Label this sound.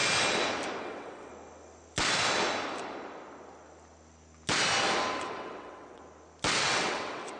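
revolver gunshot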